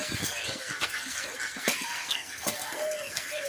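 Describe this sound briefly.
Domestic pigeons cooing faintly in repeated short low calls as they feed, with some higher bird chirps and scattered light taps.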